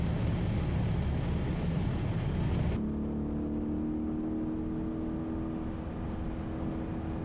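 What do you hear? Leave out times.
Mercedes E63 AMG twin-turbo V8 heard from inside the cabin near its top speed of about 290 km/h, with the engine buried in loud wind and road noise.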